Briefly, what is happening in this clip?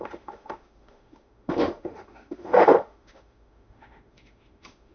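Hands moving stacks of trading cards on a table: several short bursts of rustling and sliding, with scattered small taps and clicks in between.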